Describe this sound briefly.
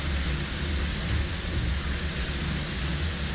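Steady rushing of water cascading down a stepped indoor fountain, over a deep, constant rumble.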